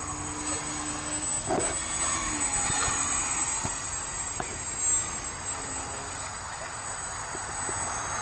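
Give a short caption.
Small foam RC delta-wing plane's electric motor and propeller whining and buzzing steadily in flight, the pitch shifting now and then with throttle.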